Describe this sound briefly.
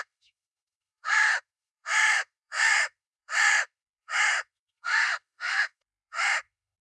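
Crow cawing: eighteen harsh caws, first in groups of three and two.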